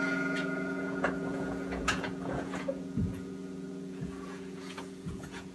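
Drum kit cymbals ringing on and slowly fading after a final crash, with a few faint taps and knocks as the drummer gets up from the kit.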